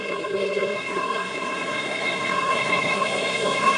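ScotRail class 385 electric multiple unit arriving at the platform, its steady high whine and rail noise growing louder as it comes in.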